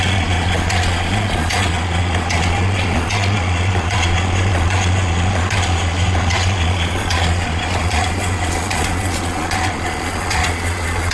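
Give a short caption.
Electric water pumps of a borehole treatment plant running with a steady low hum, with irregular small clicks and ticks scattered over it.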